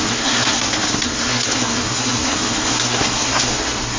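Motorized worm-casting screener running with a steady hum, with scattered light ticks as castings fall through the screen into plastic buckets.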